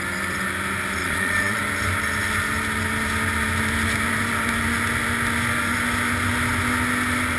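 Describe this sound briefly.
Snowmobile engine running steadily at trail speed.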